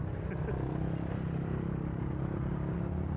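Motor vehicle engine running close by, a loud, low steady drone with a slight shift in pitch about half a second in.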